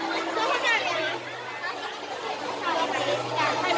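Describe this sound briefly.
Chatter of several people talking over one another.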